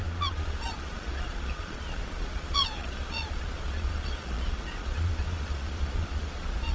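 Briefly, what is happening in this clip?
Black swans calling.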